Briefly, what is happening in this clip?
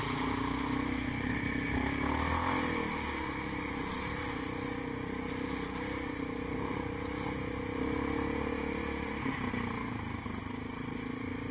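ATV engine running at a steady low trail speed.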